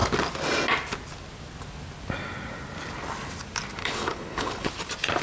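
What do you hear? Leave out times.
Paper pages of a spiral-bound desk calendar being flipped over and handled: a series of short rustles and taps.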